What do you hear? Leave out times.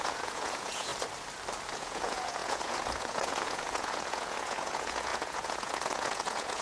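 Steady rain pattering on an open umbrella overhead and on wet pavement, full of small drop ticks.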